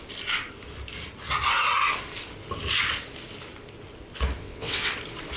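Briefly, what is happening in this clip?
Chef's knife slicing raw beef on a wooden cutting board: quiet, intermittent cutting and handling strokes.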